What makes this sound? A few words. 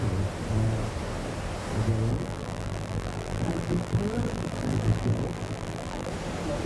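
wind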